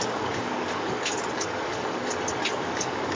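Chicken and sliced onions frying in oil in a non-stick pot: a steady sizzle with scattered crackles of spitting oil.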